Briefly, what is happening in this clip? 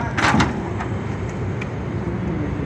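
Steady low machinery hum of a chilled-water pump plant room.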